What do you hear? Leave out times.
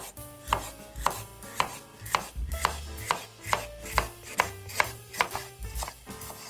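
Chef's knife slicing a red bell pepper into strips on a bamboo cutting board.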